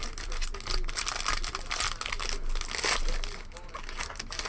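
A trading card pack's plastic wrapper being torn open and crinkled by hand: a busy run of crackling rustles with the loudest tearing about two and three seconds in.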